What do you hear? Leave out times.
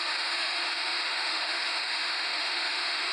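Pet food extrusion and processing line machinery running: a loud, steady, even hiss of motors and fans with a faint low hum underneath.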